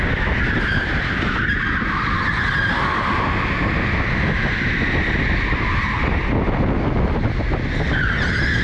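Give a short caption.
Onboard sound of an electric go-kart at speed: a steady rumble from the tyres and chassis on the concrete track, with a whine that rises and falls as the kart speeds up and slows through the corners, and tyres scrubbing.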